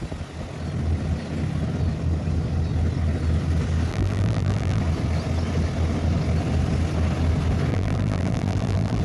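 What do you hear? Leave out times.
Rice combine harvester running steadily while cutting a paddy, its engine growing louder as the machine draws nearer.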